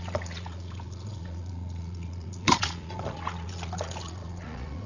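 Water dripping and splashing as raw chicken pieces are rinsed by hand in a plastic basin and dropped into a stainless steel pressure cooker pot, with small wet clicks and one sharp knock about halfway through.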